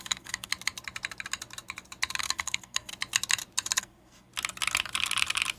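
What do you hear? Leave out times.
Mechanical keyboard with Emogogo linear switches and KAT Space Cadet keycaps in a one-piece bent steel case, being typed on continuously. The keystrokes have a fairly metallic sound.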